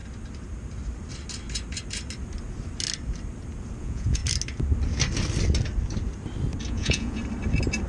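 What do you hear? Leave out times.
Steel brackets and bolts of an adjustable roof curb clinking and knocking as they are fitted together by hand, over a low wind rumble on the microphone.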